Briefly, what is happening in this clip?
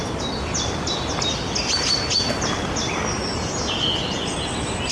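Several songbirds singing at once in a spring woodland chorus, with short repeated phrases and rapid trills overlapping, over a faint steady background noise.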